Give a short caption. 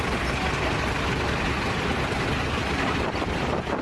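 Engine running steadily close by, a low rumble mixed with wind buffeting the microphone.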